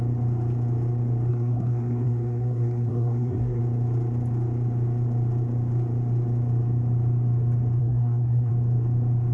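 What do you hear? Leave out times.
Small benchtop metal lathe running steadily while it turns a lead casting.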